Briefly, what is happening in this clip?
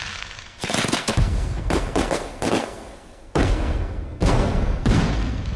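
An uneven run of about ten sharp bangs and clatters, like firecrackers bursting, as steel spoons and frying pans crash onto a hard kitchen floor, each hit with a short ringing tail.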